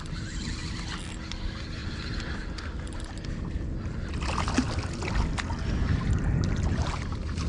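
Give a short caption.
Wind buffeting the microphone and water sloshing around a fishing kayak: a steady low rumble with scattered small knocks and clicks.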